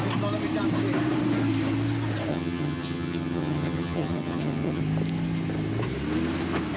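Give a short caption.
Jeep Gladiator Rubicon's engine running at low revs, its pitch rising and falling as the truck crawls over snow-covered boulders, with occasional knocks of the tyres and chassis on rock.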